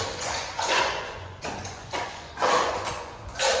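Steel trowel spreading wall putty over plastered masonry, a series of short scraping strokes about one every half second to second.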